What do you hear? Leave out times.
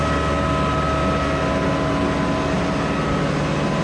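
Case IH tractor engine running steadily while pulling a seed drill sowing maize.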